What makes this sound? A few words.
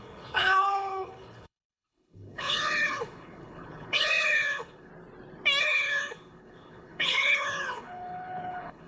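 cat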